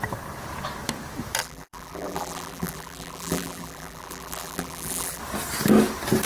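Handling a crocheted purse of aluminum soda-can pop tabs: light clicks of the metal tabs and a crochet hook, with soft rustling, and a louder knock about five and a half seconds in.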